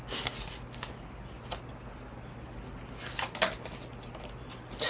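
Tarot deck being handled between draws: scattered short rustles and flicks of the cards, the busiest stretch just past halfway, over a faint steady low hum.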